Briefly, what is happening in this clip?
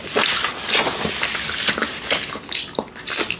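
A person chewing a mouthful of steamed clam: soft, irregular mouth clicks and chewing noises.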